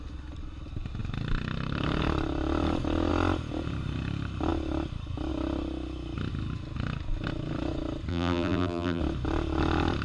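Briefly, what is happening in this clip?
Dirt bike engine running as the bike is ridden down a rough trail.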